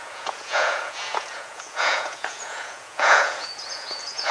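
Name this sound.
breathing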